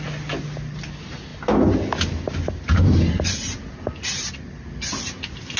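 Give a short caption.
Aerosol spray paint cans giving short bursts of spray, several light passes of black one after another.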